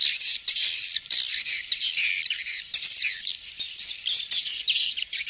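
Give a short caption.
Edible-nest swiftlets calling: a dense, unbroken chorus of rapid, high chirps and twitters. It is a swiftlet-calling lure track, of the kind played to draw swiftlets into nesting houses.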